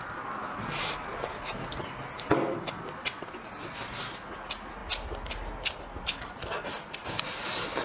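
Close-miked eating of braised sparerib: chewing and sucking meat off the bone, with many wet mouth clicks and lip smacks, and a short, louder sucking sound about two and a half seconds in.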